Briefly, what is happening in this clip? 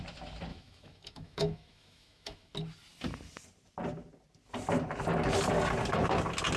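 The hand-worked doors of an old traction elevator are opened and closed: wooden doors rattling and rubbing in two long stretches, with a few sharp metal latch clicks in the quieter middle.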